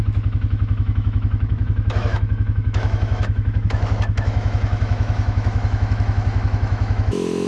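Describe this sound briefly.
Polaris four-wheeler engine idling with a low, fast pulsing beat.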